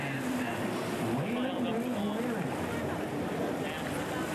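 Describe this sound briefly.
Two-stroke jet ski (personal watercraft) engines racing on open water, their pitch rising and falling as the riders throttle through a buoy turn, over background voices.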